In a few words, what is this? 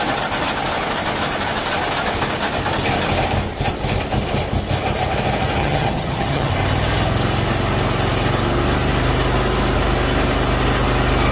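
tractor engine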